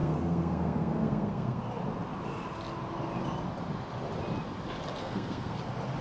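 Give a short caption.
Road traffic at a busy street intersection: engines and tyres of passing cars swell and fade, with a couple of louder stretches as vehicles go close by.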